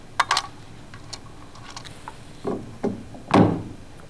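Small sharp metallic clicks as a straightened paper clip pries a CR2032 coin-cell battery out of its holder on the back of an HMI touchscreen unit: a quick run of three clicks early on, then a few fainter ticks. A louder single knock near the end as the screen unit is set down on the wooden bench.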